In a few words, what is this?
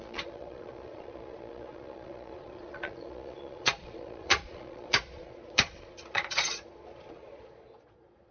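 forging hammer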